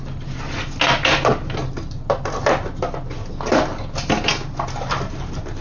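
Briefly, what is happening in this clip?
Irregular clicks, taps and knocks of a metal hockey-card tin being handled and opened by hand.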